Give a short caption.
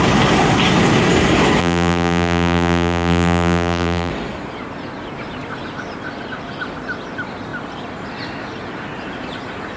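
A South Western Railway Class 455 electric unit running past and fading away.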